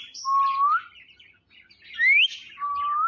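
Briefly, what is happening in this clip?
Ringneck parrot calling.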